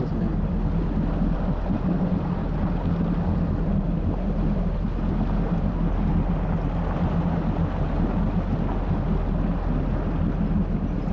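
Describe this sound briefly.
Yamaha GP1800R SVHO personal watercraft's supercharged engine running steadily at low, no-wake speed, a constant low hum with water wash and wind noise over it.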